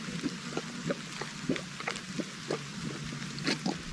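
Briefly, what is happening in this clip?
A donkey eating watermelon pieces and grass close by.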